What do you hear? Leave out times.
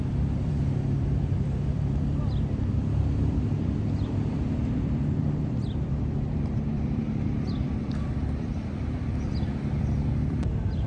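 Steady low drone of a high-speed catamaran ferry's engines running.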